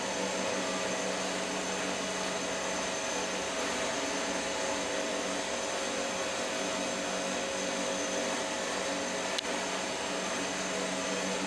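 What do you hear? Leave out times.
Laboratory machinery running with a steady hum and whir, unbroken throughout.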